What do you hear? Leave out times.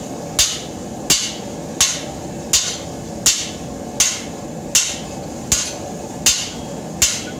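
A hand hammer forging red-hot plow-share steel on an anvil.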